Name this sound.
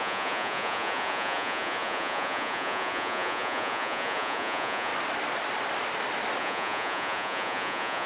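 rain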